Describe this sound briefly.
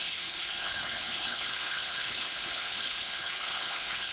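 Bench-grinder-driven belt sander (Multi-Tool belt attachment) running with a steel tool pressed against the belt, grinding the galvanized zinc coating off so the tool can be welded. A steady grinding hiss over a low motor hum, changing a little as the metal is pressed on and eased off the belt.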